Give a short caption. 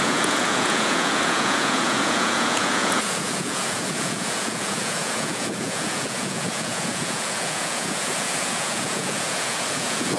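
Surf breaking and washing in, with wind rumbling on the microphone.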